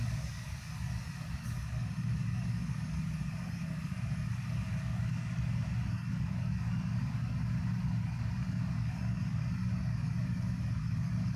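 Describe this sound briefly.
Several CSX diesel-electric freight locomotives running steadily, a loud, deep, even engine rumble.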